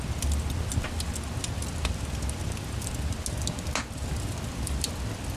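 Wood fire crackling in a fireplace: scattered small pops and ticks over a low rumble, with one sharp, loud pop about three and a half seconds in.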